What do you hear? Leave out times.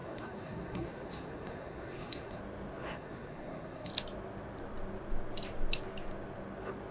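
Small magnetic balls clicking as they snap onto one another, in irregular single clicks.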